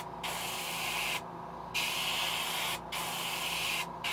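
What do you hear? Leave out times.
Airbrush spraying paint onto a fishing lure.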